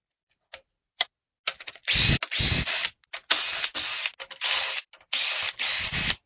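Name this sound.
power tool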